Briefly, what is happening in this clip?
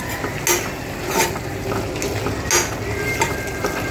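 Metal spoon stirring a thick mushroom masala in a steel pressure cooker pot, clacking and scraping against the pot at irregular intervals.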